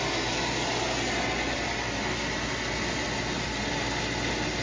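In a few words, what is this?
water pump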